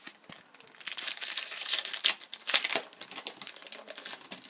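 Foil wrapper of a hockey trading-card pack crinkling and tearing as it is handled and opened, a dense crackle that swells about a second in and thins out toward the end.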